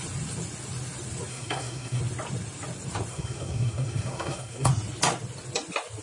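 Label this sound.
cooking utensils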